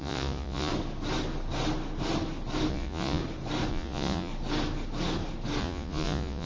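A man's rapid, rhythmic breathing close to the microphone, about two strokes a second, evenly paced, as in breath-led silent dhikr of the heart.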